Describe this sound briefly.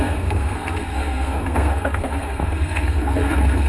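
Strong wind buffeting the microphone, with water rushing along the hull of a Nacra 5.8na catamaran sailing fast under spinnaker.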